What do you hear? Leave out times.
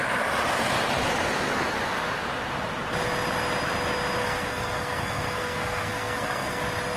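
Street noise around idling fire engines and emergency vehicles.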